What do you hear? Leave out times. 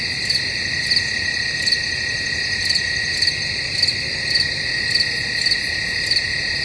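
Crickets chirping in a steady high-pitched chorus.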